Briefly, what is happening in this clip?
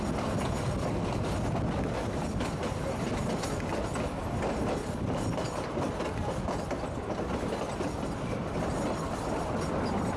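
Narrow-gauge passenger train rolling along at speed, heard from an open coach window: a steady rumble and rush of wheels on rail with irregular clicks as the wheels cross rail joints.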